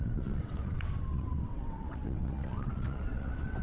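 A siren wailing: one faint tone slowly falls in pitch, then climbs back up about two-thirds of the way through, over steady wind rumble on the microphone.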